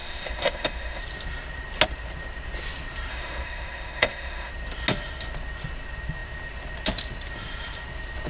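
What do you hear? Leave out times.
Scattered sharp plastic clicks and light rattling of wiring connectors being handled and plugged into the back of a 2006 Ford F-550's gauge cluster, with a few louder single clicks among them, over a low steady hum.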